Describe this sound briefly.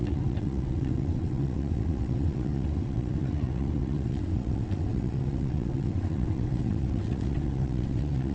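Steady cabin noise of a Boeing 767-400 taxiing on the ground.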